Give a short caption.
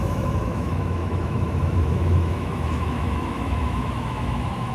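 Double-deck Tangara electric train (N set) running along the platform as it comes in.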